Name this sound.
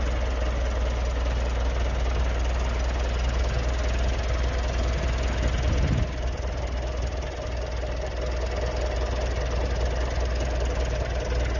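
truck engine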